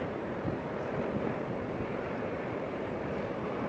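Steady rushing of wind and harbour water with a low rumble underneath, even throughout with no distinct events.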